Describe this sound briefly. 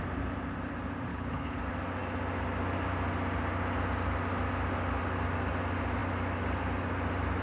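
Diesel train engine running with a steady, even drone.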